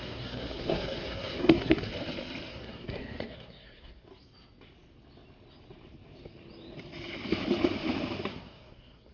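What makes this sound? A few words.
bicycle splashing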